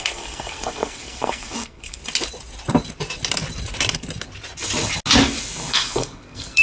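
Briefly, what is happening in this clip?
A handheld milk frother whisking milk in a ceramic mug, with irregular clinks and knocks of the frother and mug being handled.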